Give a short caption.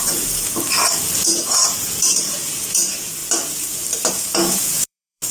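Sliced onions and curry leaves sizzling in oil in a wide metal wok, with a metal spatula scraping and tapping against the pan as they are stirred.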